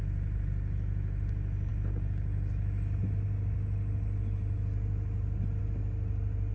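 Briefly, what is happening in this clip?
Steady low engine rumble and hum, heard from inside a car on a river ferry crossing.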